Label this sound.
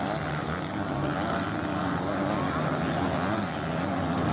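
dirt bike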